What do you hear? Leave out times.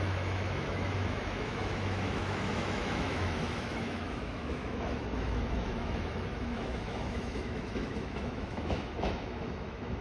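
JR East KiHa E130-series diesel railcar pulling away under power: its diesel engine runs loud and low.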